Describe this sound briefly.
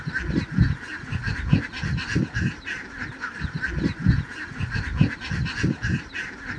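A large flock of domestic ducks quacking nonstop, many calls overlapping into one dense chorus.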